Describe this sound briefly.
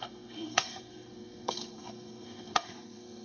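Diagonal cutters snipping off the long soldered leads of diodes on a circuit board: sharp single snaps.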